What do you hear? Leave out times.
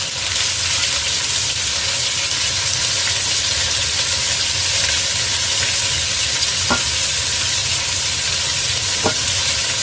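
Diced chicken sizzling steadily in hot oil in a stainless steel pot, with scattered clinks and scrapes of a metal spoon stirring against the pot.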